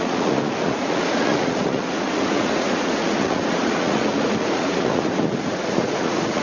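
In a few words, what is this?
wind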